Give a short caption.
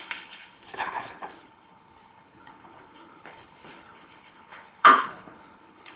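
Hard plastic parts of an electric shower being handled on a worktop as the outlet is pulled free and put down.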